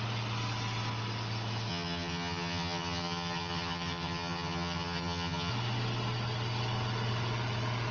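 Diesel engine of a red antique tractor working hard under load while it pulls a weight-transfer sled. The note is deep and steady and climbs slightly past the middle.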